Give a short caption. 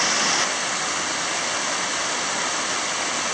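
Mountain stream rushing over rocks: a steady, dense roar of running water.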